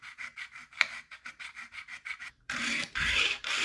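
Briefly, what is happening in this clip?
Homemade sanding stick scraping back and forth across a die-cast model truck's base.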